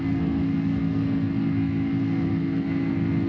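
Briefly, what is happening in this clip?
Boeing 747-400's four jet engines and the airflow past the fuselage, heard inside the passenger cabin as a steady drone while the airliner climbs after takeoff. Several steady low hums sit under the rushing noise, with a thin high whine above.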